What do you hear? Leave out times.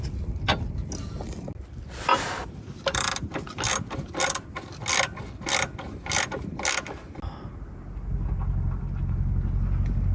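Ratchet wrench clicking on the front suspension bolts.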